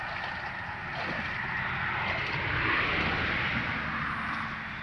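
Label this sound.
water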